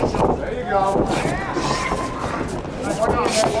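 Short thuds of knee strikes and bodies colliding as two MMA fighters are clinched against the cage, a few separate hits over arena crowd noise and shouting.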